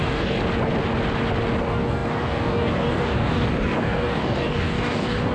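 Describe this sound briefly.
Inline-four sport motorcycle engine pulling at a steady high speed under loud, rushing wind noise. The engine note climbs slowly for most of the stretch.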